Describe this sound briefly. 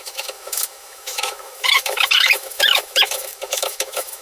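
Short, high-pitched metal squeaks in bursts as a wrench is worked on the pinion of a Suzuki Carry front differential during pinion bearing removal.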